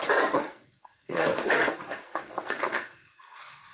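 Cardboard game box being handled and turned over, with a low murmured voice, in uneven stretches that stop for a moment about a second in and again near the end.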